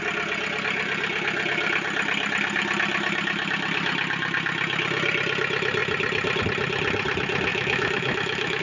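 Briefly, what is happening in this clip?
Kubota KH-90 mini backhoe's diesel engine running steadily at idle after its fuel injectors were rebuilt.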